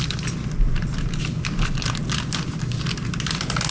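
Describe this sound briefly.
Plastic zip-top bag crinkling as it is handled and its zipper pressed shut.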